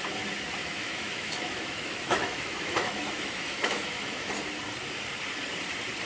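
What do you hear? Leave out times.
Heritage railway train running, its wheels clicking over the rail joints at uneven intervals above a steady running noise.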